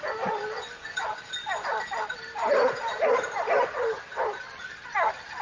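A pack of hunting dogs barking and yelping on a chase, several dogs at once, with a louder run of barks about halfway through.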